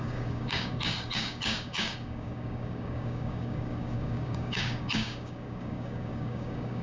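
Sharp metal clicks and taps, five in quick succession and then two more a few seconds later, as a metal workpiece is worked and seated by hand in a milling-machine vise, over a steady low hum.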